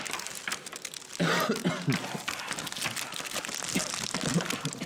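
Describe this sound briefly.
Crinkling and rustling from handling a cardboard box with gloved hands, full of small clicks and crackles, with a few short murmured vocal sounds in between.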